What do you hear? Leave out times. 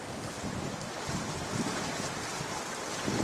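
Wind buffeting the microphone in a few low gusts over a steady hiss of river water and waves.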